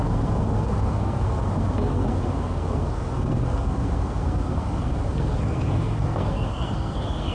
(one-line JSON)
{"title": "Grunewald, Berlin, Germany - Grunewald Cemetery - entrance bridge and squeaky gate", "date": "2014-06-15 14:00:00", "description": "Sunday, fine weather. The cemetery is surrounded on by rail tracks. The entrance bridge crosses one that no train has used for sometime. Strangely a working red signal still shines.", "latitude": "52.50", "longitude": "13.29", "altitude": "45", "timezone": "Europe/Berlin"}